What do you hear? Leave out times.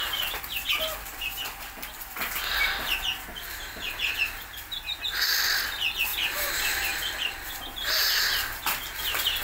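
Chickens clucking.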